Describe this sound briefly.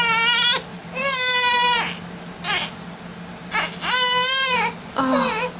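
A four-month-old baby crying in a series of short, high-pitched wails, about five in all, with short pauses between. It is a frustrated fuss while he struggles to roll over from lying on his tummy.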